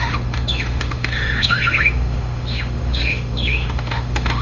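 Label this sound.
budgerigar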